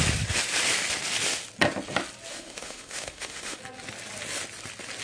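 Thin plastic shopping bag crinkling as it is handled and wadded, loudest in the first two seconds or so. A sharp tap comes about two seconds in, then fainter rustling.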